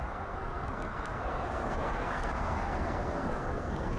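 Steady outdoor rush of distant traffic over a low rumble, swelling slightly about two seconds in.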